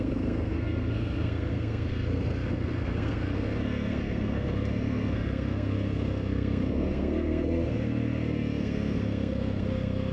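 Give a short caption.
Honda CRF300L's single-cylinder four-stroke engine running under way on a dirt track, its revs rising and falling again and again.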